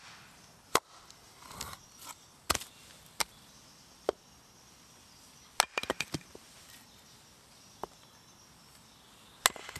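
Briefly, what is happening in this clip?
An axe splitting firewood logs set on a stump chopping block.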